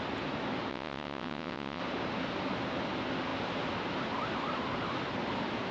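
Steady rush of river water pouring below a lock and dam, an even noise that does not change.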